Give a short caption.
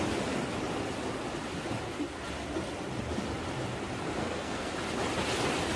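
Sea waves washing against the concrete tetrapods of a breakwater.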